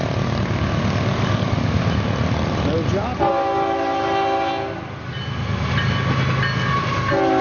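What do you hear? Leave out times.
Florida East Coast freight train's lead GE ES44C4 diesel locomotives approaching with a steady engine rumble.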